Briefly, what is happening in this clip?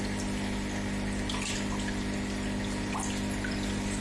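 Reef aquarium running: a steady electrical hum from its pump under water trickling and dripping, with a few faint ticks.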